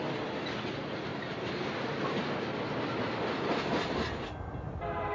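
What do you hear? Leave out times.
Freight cars rolling past at close range with steady rumbling and wheel clatter.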